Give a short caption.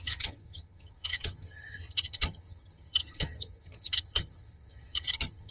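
Rubber brayer rolled back and forth over a magazine page on a gel printing plate.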